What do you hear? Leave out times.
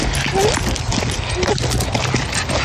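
Footsteps on an asphalt road: a toddler's rubber boots and a whippet's claws tapping as they walk, a run of short, irregular clicks.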